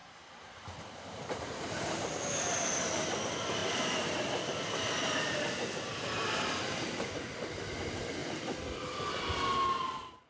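A train passing close by on the line, its rolling noise loud and steady, with high tones sliding down in pitch as it goes. The sound builds about half a second in and cuts off suddenly near the end.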